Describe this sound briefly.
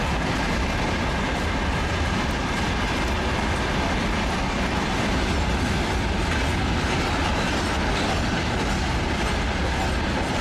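Freight train hauled by an ER20CF diesel locomotive rolling steadily past, its wagon wheels clacking over the rail joints.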